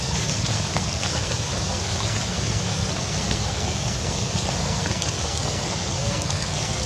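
Steady rain falling through tree leaves, a continuous hiss with faint scattered drop ticks, over a steady low rumble.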